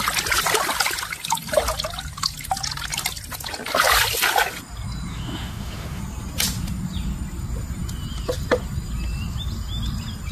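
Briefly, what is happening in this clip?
Stream water sloshing and trickling as a gutted crocodile carcass is handled and rinsed by hand in a shallow creek, with irregular splashes and small clicks.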